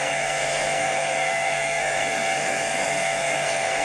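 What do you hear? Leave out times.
Small electric pressure washer running, its motor giving a steady whine while the water jet hisses against the car's bodywork.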